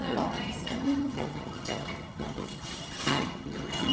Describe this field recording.
Recorded inside the security office at Muhlenberg College during a busy day.